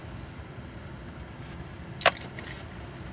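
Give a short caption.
Steady low rumble of the truck running with its heater going.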